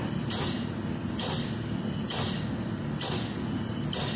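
Air-operated drum oil pump cycling steadily, each stroke a short hiss of exhausting air, about one a second, five strokes in all, over a steady low rumble while it pumps oil through the nozzle.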